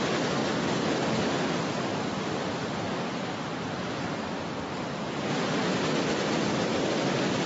Soundscapes > Nature
gusts on coniferous tree 1
britany, coast, coniferous, field-recording, gale, gust, gusts, pine, trees, wind, windy